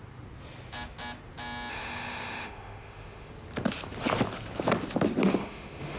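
An apartment door buzzer sounding: two short buzzes, then one steady buzz lasting about a second. A few seconds later comes a run of sharp, irregular clacks, the loudest sounds here.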